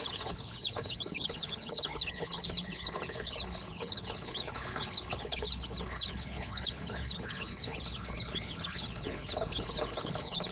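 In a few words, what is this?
chick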